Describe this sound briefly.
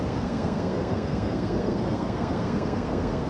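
Mountain stream rushing over rocks.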